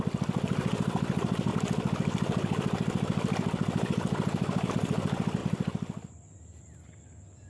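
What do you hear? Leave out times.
Water gushing from a pump's layflat discharge hose into a ditch, loud and pulsing quickly and evenly.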